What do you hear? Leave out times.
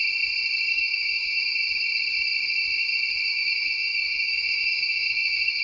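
Night insects trilling in a steady, unbroken chorus, a continuous high-pitched sound with no pauses.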